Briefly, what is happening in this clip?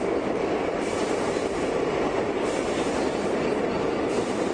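R42 subway car running at steady speed through a tunnel, heard from inside the car: a loud, even rumble of steel wheels on rail.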